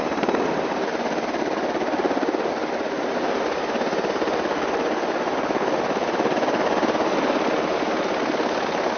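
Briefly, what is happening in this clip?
UH-60 Black Hawk helicopter's rotors and turbine engines running, a steady heavy noise as the helicopters hover, land and idle on the ground with rotors turning.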